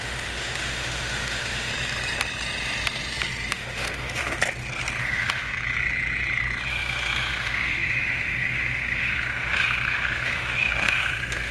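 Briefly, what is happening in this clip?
Motorized Trackmaster toy train whirring along plastic track, its small electric motor and gears giving a steady whine with scattered clicks from the wheels on the track.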